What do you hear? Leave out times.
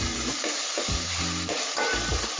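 Chicken wings with onion, tomato and green chili sizzling in a metal pot while a metal ladle stirs them, clinking and scraping against the pot many times.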